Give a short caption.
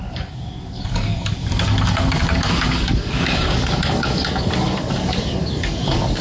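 Parakeets in a fruit tree: a flurry of sharp clicks and rustling as they move and feed, with short high chirps, over a low background rumble.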